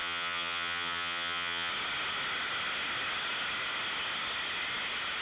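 Loud, steady rushing hiss with no pitch or rhythm, unbroken throughout.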